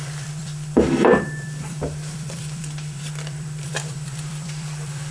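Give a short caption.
Scattered light clinks and knocks of kitchen utensils and containers during bioplastic preparation.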